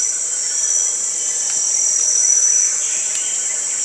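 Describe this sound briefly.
Rainforest insect chorus: a steady, high-pitched shrill drone, with fainter repeated chirping calls coming and going.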